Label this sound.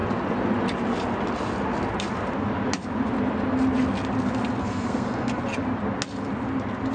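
egg cracking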